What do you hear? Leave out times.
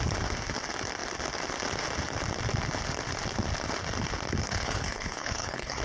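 Heavy rain pattering on a tarp shelter and the ground, a dense hiss of drops full of small taps.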